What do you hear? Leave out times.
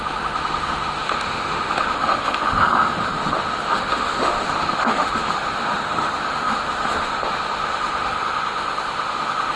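Honda motorcycle engine running steadily at low speed, with scattered sharp clicks and knocks as the bike rolls over rough ground beside the rails.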